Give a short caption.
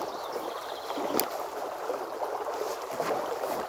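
River water running steadily, with occasional faint clicks.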